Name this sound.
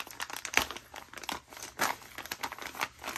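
packaging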